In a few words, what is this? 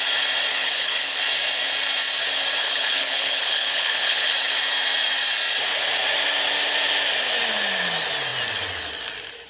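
shaft grinder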